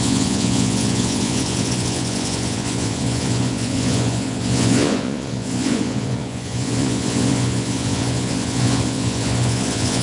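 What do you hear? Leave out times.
Monster truck engine running and revving, its pitch rising and falling.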